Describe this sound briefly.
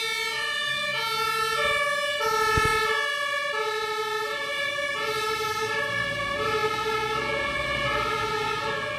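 Vehicle engine and road noise.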